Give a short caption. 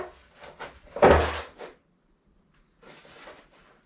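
A long paper scroll being handled and shifted on its wooden table: uneven bursts of paper rustling and scraping with soft knocks on wood, separated by short pauses.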